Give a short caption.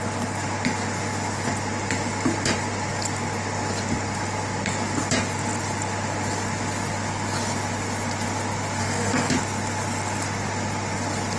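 Minced meat and bolognese sauce sizzling steadily in a frying pan while being stirred with a wooden spoon, the spoon knocking sharply against the pan a dozen or so times.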